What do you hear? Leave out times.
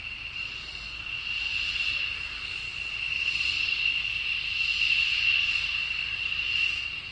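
F-16AM Fighting Falcon jet engine running at taxi idle: a steady high whine with a hiss.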